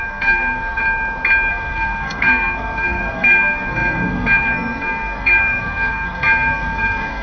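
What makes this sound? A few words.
crossing bell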